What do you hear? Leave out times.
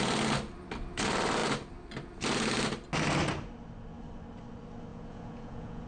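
Hammer blows on metal during motorcycle sprocket work.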